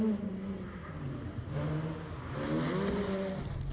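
Car engine revving as it is driven hard through a cone course, its pitch rising and wavering about two and a half seconds in before it drops away.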